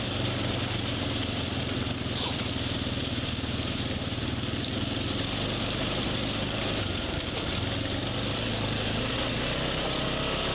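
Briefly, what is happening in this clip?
Single-cylinder four-stroke ATV engine running under way.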